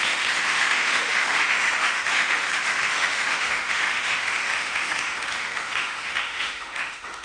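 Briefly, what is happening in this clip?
Audience applauding.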